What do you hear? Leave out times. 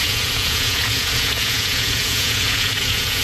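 Thick cobia fillets sizzling steadily in a hot frying pan as they cook blackened, over a steady low hum.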